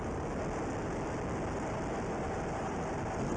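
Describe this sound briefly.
Steady rushing cockpit noise inside a flying F/A-18 Super Hornet jet.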